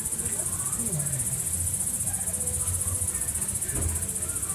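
Crickets or other night insects chirring in a steady, high-pitched chorus, with faint voices in the background.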